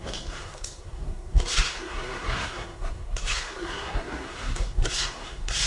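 Plastic card scraping across a wet protective film on a setting board in a series of short squeegee strokes, about one a second, pushing water out from under the film.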